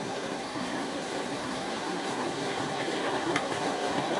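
Tinplate O gauge model trains running on tinplate track: a steady rumbling rattle of metal wheels on rail that grows a little louder as a second train comes closer, with a single click about three and a half seconds in.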